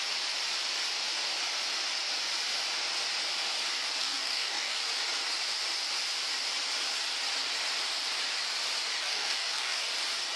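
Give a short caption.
Fuse-making machine running, its belt-driven spindles and thread bobbins turning: a steady high hiss with no distinct beat.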